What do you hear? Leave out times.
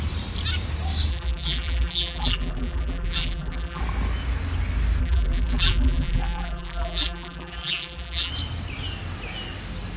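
Small birds chirping outdoors, many short calls scattered throughout, over a steady low rumble.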